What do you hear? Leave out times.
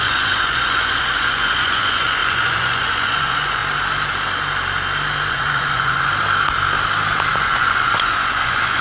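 BMW S1000RR's inline-four engine idling steadily, with no revving.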